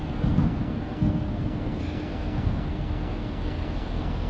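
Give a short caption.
Gym noise: a steady low rumble with a hum that comes and goes, and scattered knocks and clanks throughout.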